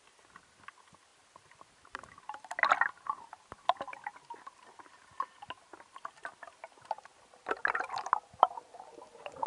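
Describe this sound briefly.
Underwater sound picked up by a diver's camera.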